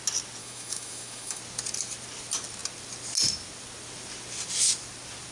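Light metallic clicks and scrapes of a hand tool probing a bolt hole in the lathe bed, trying to clear packed crud out of it, with one sharper click about three seconds in.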